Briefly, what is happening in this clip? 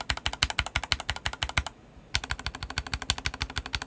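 Typing on a CSTC40 40% ortholinear hot-swap mechanical keyboard fitted with Gateron Yellow linear switches and YMDK OEM-profile keycaps.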